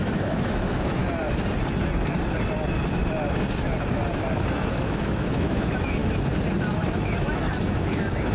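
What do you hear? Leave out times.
Enclosed autorack freight cars rolling past close by: a steady, unbroken rumble of steel wheels on the rails.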